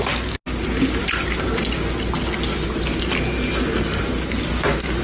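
Toddlers eating fruit: faint chewing with a few small clicks and taps, the sharpest about a second in, over a low steady hum. The sound cuts out for an instant just before the first second.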